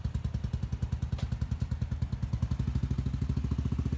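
Vintage motorcycle engine idling with an even pulsing beat; about three seconds in, the beat quickens and grows a little louder as the revs come up.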